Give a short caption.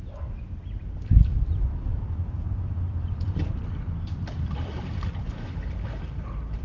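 Swimming-pool water sloshing and splashing as a dog wades on the pool step and a man walks into the water.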